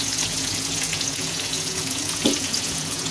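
Chopped green bell pepper, garlic and green chilli sizzling steadily in oil in a kadhai over low heat, with a light knock about two and a half seconds in.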